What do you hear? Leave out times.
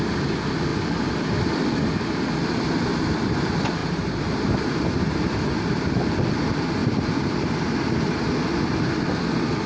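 Diesel engine of a JCB tracked excavator running steadily close by.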